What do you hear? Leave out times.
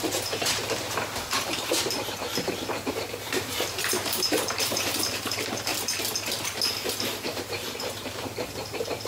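Honey, water and tea being shaken in a one-gallon glass carboy to dissolve the honey for mead: faint, continuous sloshing and a patter of small splashes in the jug.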